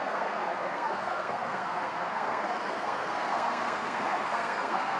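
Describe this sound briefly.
Steady outdoor background noise of road traffic, an even rush with no distinct events.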